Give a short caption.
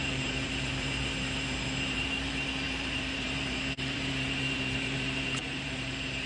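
PADE CNC woodworking machine running with a steady motor hum.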